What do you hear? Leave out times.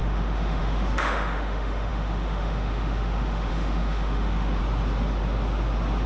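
Steady hum and hiss of background noise.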